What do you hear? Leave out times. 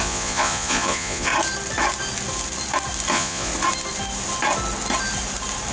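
Sliced red onions sautéing in hot oil in a nonstick pan, sizzling steadily, while a utensil stirs them with repeated short scrapes and taps against the pan.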